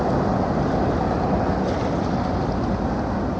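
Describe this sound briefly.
Steady low outdoor rumble of wind on the microphone and open harbour water, even throughout with no distinct events.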